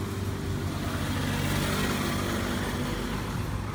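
A motor vehicle's engine running close by, swelling to a peak about halfway through and then easing off as it passes.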